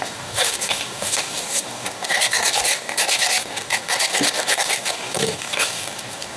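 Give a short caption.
Cardboard being torn and its edges picked and ripped apart by hand, a dry rasping and crackling that comes in several long stretches, with a few scissor snips.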